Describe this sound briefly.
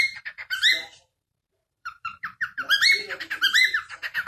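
Cockatiel singing.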